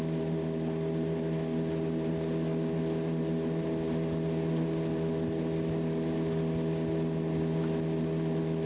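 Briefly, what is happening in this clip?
Boat's outboard motor running at a steady speed, with an even drone that holds one pitch throughout.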